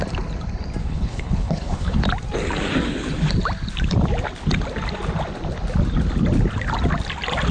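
Water sloshing and splashing around a GoPro worn on a swimming dog's harness, with a steady low rumble of water against the camera housing at the waterline. A burst of spray comes about two and a half seconds in.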